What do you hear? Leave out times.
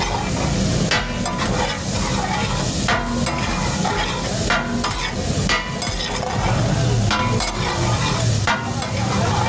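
Metal spatulas clacking and scraping on a large flat iron tawa as fish katakat is chopped and stirred, over steady sizzling. This is the irregular clatter that gives katakat its name.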